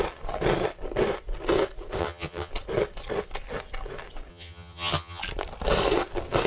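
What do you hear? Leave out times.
Green-coloured frozen ice blocks being bitten and chewed: a continuous run of crisp, brittle crunches.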